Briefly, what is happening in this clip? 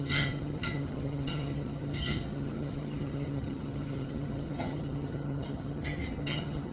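A metal fork clinking and scraping against a frying pan as bacon strips are turned.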